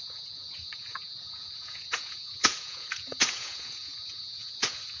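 Steady high-pitched drone of insects, with several sharp snaps or clicks scattered through the second half, the loudest about two and a half seconds in.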